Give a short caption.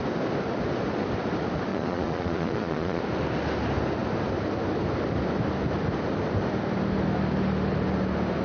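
Loud, steady rush of floodwater pouring over and around concrete slabs in a river, a continuous churning roar of white water.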